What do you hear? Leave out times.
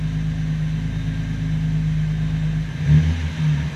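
Holden SV6's 3.6-litre V6 running with its exhaust disconnected, so unmuffled.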